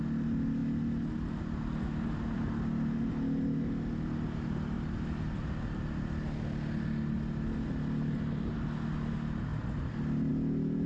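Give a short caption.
2022 Ducati Hypermotard 950 SP's L-twin engine running steadily while being ridden, over a low rush of wind noise.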